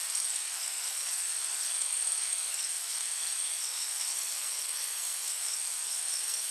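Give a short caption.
Insects.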